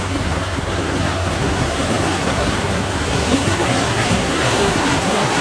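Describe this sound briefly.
Muddy river water rushing and splashing against the side of a 4x4 as it wades through a deep crossing.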